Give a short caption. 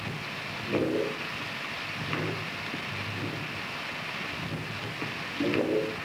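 Experimental harsh noise recording.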